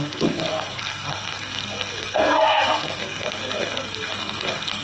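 Spice-coated okra sizzling steadily in mustard oil on a tava over a low flame. There is a louder half-second burst of noise about two seconds in and a single sharp tap about four and a half seconds in.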